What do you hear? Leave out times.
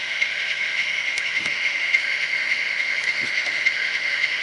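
Model GEVO diesel locomotive with a Tsunami sound decoder running along the track.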